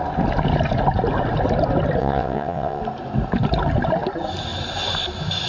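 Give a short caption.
Scuba diver breathing through a regulator underwater.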